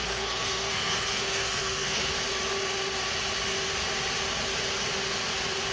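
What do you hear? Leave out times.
Airbus A330's twin turbofan jet engines running at idle as the airliner taxis slowly in to the gate: a loud, steady whine and rush with several held tones.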